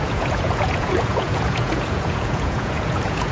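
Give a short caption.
Shallow river flowing over rocks: a steady rush of running water with small brief splashes and gurgles.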